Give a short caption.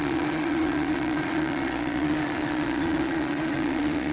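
Powerscreen Chieftain 1700 three-deck tracked screen running, its diesel engine giving a loud, steady drone.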